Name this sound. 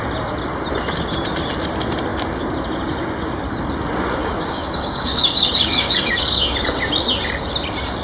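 bird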